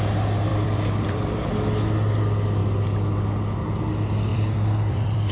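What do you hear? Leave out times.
Steady low engine hum with evenly spaced overtones, unchanging throughout, with a few faint clicks.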